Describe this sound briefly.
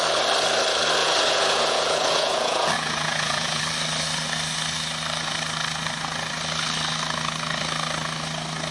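Bell 429 GlobalRanger twin-turbine helicopter.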